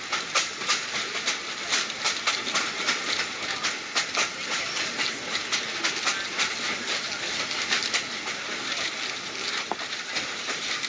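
Passenger train rolling along the track, heard from aboard a railcar: a steady rushing noise with frequent irregular clicks and clacks of the wheels on the rails.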